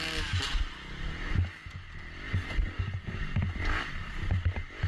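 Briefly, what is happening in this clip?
Onboard sound of a dirt bike ridden along a rough wooded enduro trail: the engine running under changing throttle, with clattering and scraping from the bike over roots and rocks and a few sharp knocks.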